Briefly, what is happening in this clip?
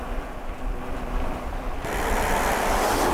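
Steady wind rush and rumble over the camera microphone while riding a bicycle on a paved road.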